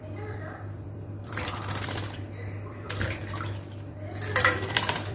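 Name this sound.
bird bathing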